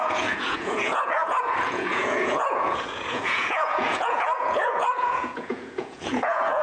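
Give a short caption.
Dogs barking and yipping excitedly at play, the barks coming one after another almost without a break.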